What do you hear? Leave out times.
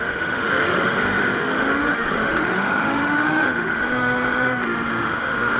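Dirt bike engine at racing speed on a flat-track oval, its revs climbing along the straights and dropping sharply several times as the throttle is rolled off for the turns. A steady high-pitched whine runs underneath.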